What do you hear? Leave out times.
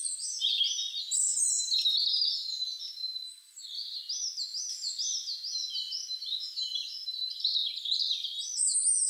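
Birdsong: high chirps and quick warbling trills in phrases with short pauses, thin, with no low sound under it.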